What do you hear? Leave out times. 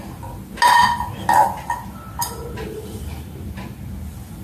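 A metal spoon clinking against a pan and a ceramic plate while filling is spooned out.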